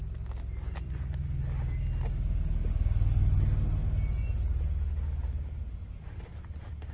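A low rumble that swells to its loudest about three to four seconds in and fades by about six seconds, with faint scrapes of potting soil being pressed down by hand.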